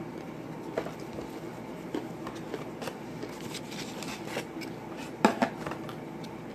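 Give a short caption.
Close-up chewing of pizza.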